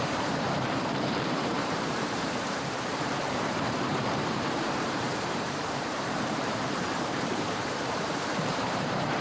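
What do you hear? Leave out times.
Heavy storm rain with waves.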